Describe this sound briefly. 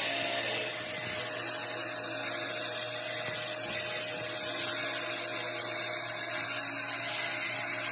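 Laser cleaning machine stripping deposits from an engine cylinder head: a steady high-pitched hiss and buzz over a constant hum.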